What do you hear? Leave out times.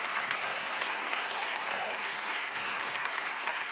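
Audience applauding steadily at the close of a flamenco performance.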